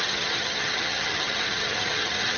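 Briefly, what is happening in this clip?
Small personal blender running in two rounds.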